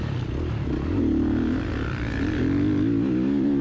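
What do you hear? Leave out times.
Dirt bike engine heard from the rider's onboard camera while lapping a motocross track under hard throttle.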